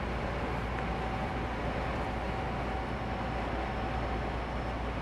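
Steady drone inside the cab of a Scania R440 truck cruising at motorway speed: diesel engine hum under tyre and wind noise, with a faint steady whine.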